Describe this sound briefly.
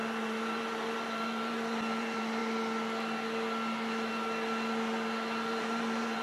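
Garden Gear 1800 W electric push vacuum and blower running steadily: a constant motor hum and whine over rushing air, held at one pitch throughout as it is pushed back and forth over artificial grass.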